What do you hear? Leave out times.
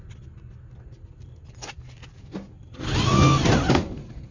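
Corded electric hand drill running in about five short bursts, drilling screw holes at a door hinge. Its whine rises as it spins up and falls as it stops each time.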